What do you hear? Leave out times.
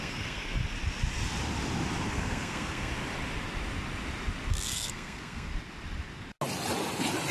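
Surf washing onto a sandy beach, with wind gusting on the microphone in low rumbles.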